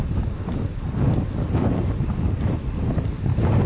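Wind buffeting the microphone of an action camera on a moving bicycle: an uneven, gusting low rumble.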